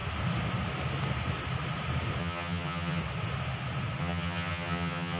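Steady machine noise: a low hum under a constant hiss, with a faint high steady tone, holding level throughout.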